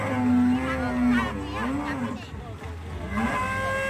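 Several long, drawn-out wavering vocal calls, rising and falling in pitch, over a low steady hum.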